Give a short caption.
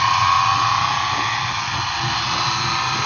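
Battery-powered Road Rippers toy 4x4's small electric motor and gears whirring as it drives fast across a laminate floor.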